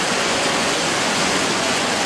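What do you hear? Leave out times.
Continuous splashing of several freestyle swimmers racing in a pool, a steady rushing water noise with no breaks.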